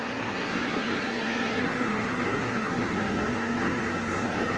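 Steady hum and whir of a running electric motor, with a constant pitch.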